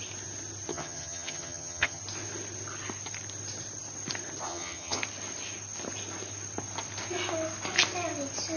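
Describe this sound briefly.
A steady, high-pitched drone of insects, cicadas or crickets, running without a break, with scattered footsteps on paved paths.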